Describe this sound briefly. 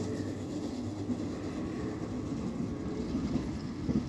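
Vintage Type K tram pulling away and running along the rails.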